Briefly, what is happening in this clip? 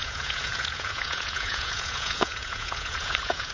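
Whole trout frying in hot olive oil and butter in a pan: a steady sizzle full of small pops and crackles.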